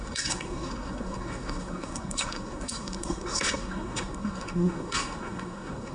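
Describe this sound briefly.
Eating sounds.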